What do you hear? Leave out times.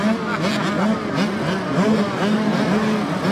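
Several small youth dirt bike engines revving together at a motocross starting gate, their throttles blipped up and down over and over while the riders wait for the gate to drop.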